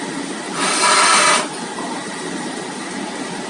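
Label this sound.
breath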